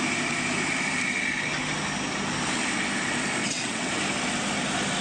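Road traffic with heavy trucks' engines running steadily as they pass close by, under a wash of tyre and road noise.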